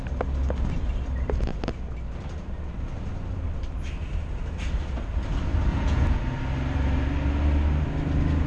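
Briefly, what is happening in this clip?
Steady low road and engine rumble inside a moving car.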